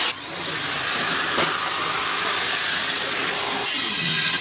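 Electric angle grinder on steel plate: the noise drops briefly, then the motor's high whine rises and holds steady. Near four seconds in, the harsh grinding noise of the disc on the steel comes back in full.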